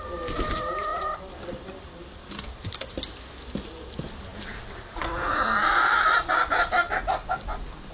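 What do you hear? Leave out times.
Domestic chickens clucking.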